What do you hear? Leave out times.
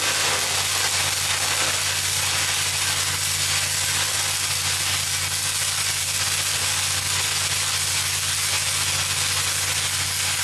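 Stick-welding arc with a 5/32 cellulose electrode (6010/8010 type) on a 4-inch pipe, burning with a steady crackling sizzle as a downhill pass is run.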